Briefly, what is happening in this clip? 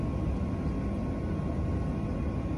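Jet airliner engines heard from inside the cabin while taxiing: a steady low rumble.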